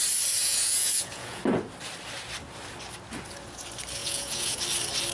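A pressurised cleaning spray hisses in a steady burst for about a second and a half onto oily tractor drain plugs. A single knock follows, then quieter rubbing and scrubbing as the plugs are cleaned.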